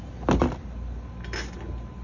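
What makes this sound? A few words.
ratchet wrench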